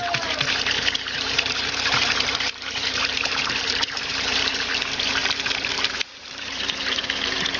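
Water pouring from a pipe spout into a stone trough, splashing steadily, with two brief dips in loudness.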